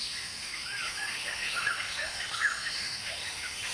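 Outdoor nature ambience with birds chirping: a faint steady hiss and many short chirps that rise and fall in pitch.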